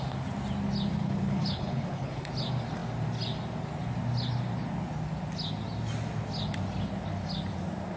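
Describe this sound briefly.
A bird calling over and over.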